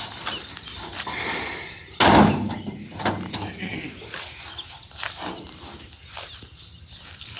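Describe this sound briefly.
A granite stone landing in the steel-bodied bed of a bullock cart.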